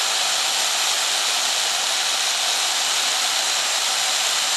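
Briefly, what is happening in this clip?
CNC router spindle motor running at high speed with a thin steady whine while its bit mills a foam block.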